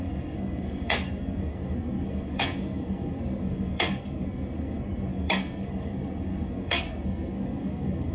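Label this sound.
metronome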